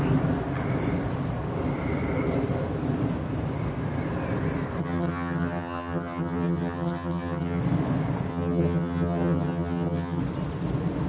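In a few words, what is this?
cricket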